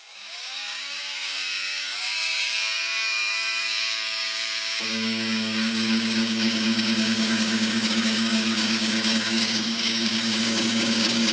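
Oscillating multi-tool (renovator) switched on, its motor whine rising as it spins up, then about four and a half seconds in turning to a louder, rougher buzz as the blade starts sawing into the knife's wooden handle.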